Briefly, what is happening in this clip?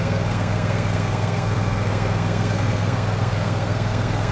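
Exmark Turf Tracer walk-behind mower's engine running steadily at a constant speed.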